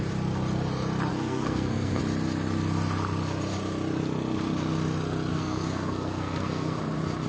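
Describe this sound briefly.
A motor vehicle engine running with a steady low hum that wavers slightly in pitch.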